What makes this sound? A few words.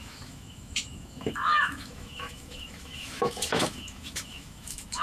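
firewood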